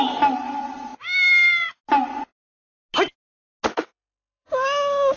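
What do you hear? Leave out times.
Domestic cat meowing: three drawn-out meows, the last one rising in pitch, with several short chirp-like calls in between.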